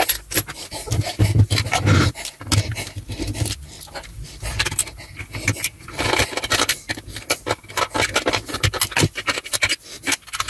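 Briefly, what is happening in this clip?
Handling noise as a soldering station is taken apart on the bench: irregular clicks, scrapes and light knocks of metal parts and tools.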